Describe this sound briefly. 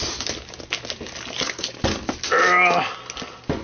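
Plastic seal wrap on a boxed set being crinkled and torn off by hand: a fast, irregular run of crackles and rips.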